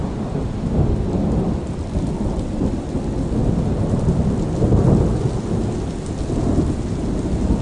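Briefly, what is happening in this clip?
Thunder rolling over steady rain.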